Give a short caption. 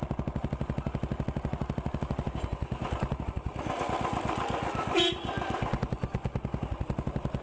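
Royal Enfield single-cylinder four-stroke motorcycle running on the move.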